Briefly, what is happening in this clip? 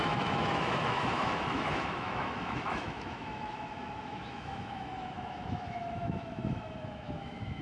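Shin-Keisei N800 series electric train passing at close range.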